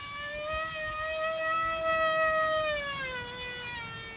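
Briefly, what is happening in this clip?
An Emax brushless motor spinning the propeller of a radio-controlled model plane in flight, giving a steady high whine.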